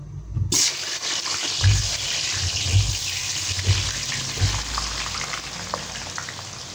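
Thin potato slices, still wet from an ice-water soak, dropped by hand into hot ghee in a kadhai: a sudden loud sizzle breaks out about half a second in and goes on as steady frying, slowly easing off. There are a few soft knocks of handling along the way.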